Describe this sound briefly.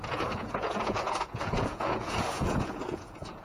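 Cardboard boxes and plastic bags being shifted and rummaged through inside a dumpster.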